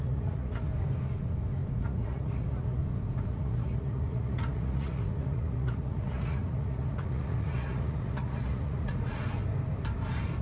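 Eggs frying in oil in a large iron wok, a long metal spatula scraping and pushing them across the pan again and again, over a steady low hum.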